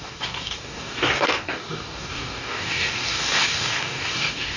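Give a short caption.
A person biting and chewing cheese pizza, with irregular wet mouth smacks and clicks throughout.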